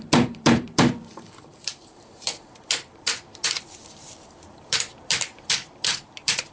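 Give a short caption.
Hammer knocking a rocker pedestal along a Rover V8 rocker shaft to drive it off, because the pedestal is tight where it was bolted down.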